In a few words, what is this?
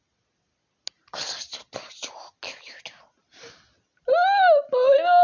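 voice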